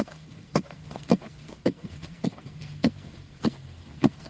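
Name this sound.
digging tool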